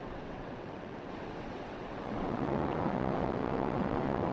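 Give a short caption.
A steady rushing noise with no speech.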